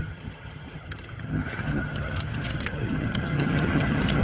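Wind buffeting the microphone of a camera on a moving motorcycle in heavy rain, growing louder after about a second and a half, with many sharp ticks of raindrops striking the camera.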